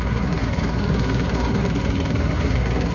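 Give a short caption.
Small vintage tractor engine running at a slow, low idle as the tractor passes close by.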